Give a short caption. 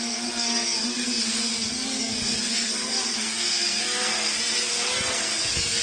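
Quadcopter's brushless motors and propellers hovering: a steady buzzing hum whose pitch wavers up and down as the craft sways back and forth in loiter mode, which the owner thinks needs PID tuning.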